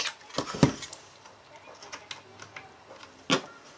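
Screwdriver turning screws into the metal case of an aircraft instrument: small metallic clicks and scrapes, with a louder knock about a second in and another sharp click a little before the end.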